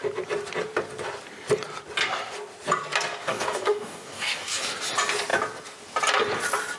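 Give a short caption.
Hands rummaging inside a sheet-metal RV furnace housing, fishing for wires: irregular scraping, rubbing and clattering of fingers, wiring and metal panels, with frequent small knocks.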